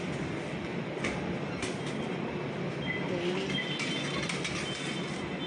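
Busy LRT station ambience: a steady low hum with background voices and a few clicks and clinks, and a high steady tone from about two and a half seconds in.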